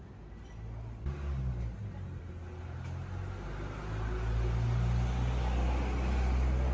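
A motor vehicle's engine running close by, a low steady rumble that starts about one and a half seconds in and grows louder, loudest near the end.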